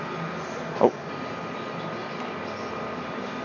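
Steady mechanical background hum with a faint constant tone, broken once about a second in by a short pitched sound.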